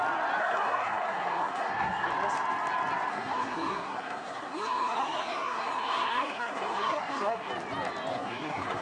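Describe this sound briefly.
Many voices shouting and cheering at once at a rugby match, high-pitched calls and yells overlapping one another.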